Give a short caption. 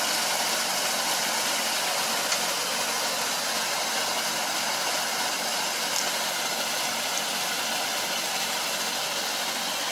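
Tractor engine running steadily under load while pulling a puddling harrow through a flooded rice paddy.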